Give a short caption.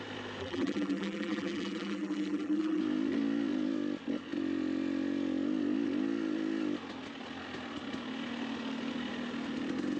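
Single-cylinder two-stroke engine of a KTM 300 XC-W TPI dirt bike, exhausting through an FMF spark-arrestor muffler, under riding load.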